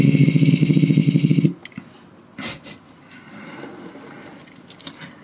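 A man's voice making a drawn-out, rapidly fluttering vocal sound that stops nearly one and a half seconds in, followed by a few faint soft sounds.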